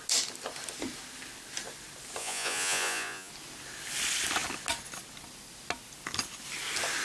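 Plastic parts of a toy figure being clipped together and handled: several sharp clicks, the loudest about half a second in, with soft rustling of hands on the plastic in between.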